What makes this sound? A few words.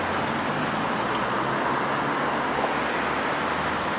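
electric train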